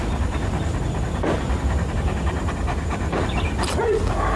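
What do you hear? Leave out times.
German Shepherd dog panting with its mouth open, in a steady rhythm of breaths, with a few faint clicks.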